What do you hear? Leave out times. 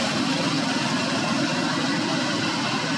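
Steady outdoor background noise with no distinct events, easing slowly in level.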